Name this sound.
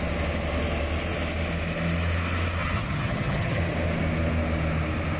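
bus engine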